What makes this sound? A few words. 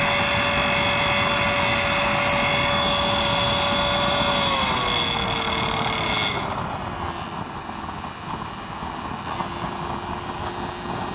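burner blower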